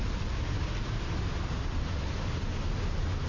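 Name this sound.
waterfall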